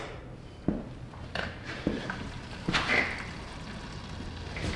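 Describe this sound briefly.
Hydraulic oil draining from a mini excavator in a thin stream, splashing into a plastic bucket as the flow tapers off. Several sharp knocks and rustles of handling sound over it.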